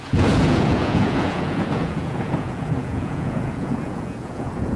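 Loud rushing, rumbling noise of floodwater running fast down a narrow lane in heavy rain. It starts suddenly just after the start and carries on steadily, with a deep rumble underneath.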